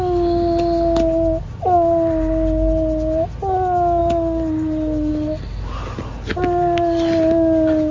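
French bulldog making four long, drawn-out whining moans, each held for a second or two and falling slightly in pitch, with short breaks between them.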